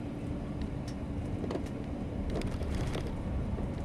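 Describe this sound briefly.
Steady low rumble of a coach bus's engine and tyres, heard from inside the passenger cabin while it drives along, with a faint droning tone and a few brief clicks or rattles.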